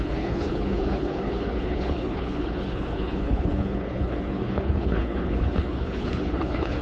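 Ceiling fan running: a steady low motor hum with the whoosh of the spinning blades.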